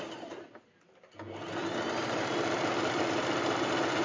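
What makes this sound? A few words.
sewing machine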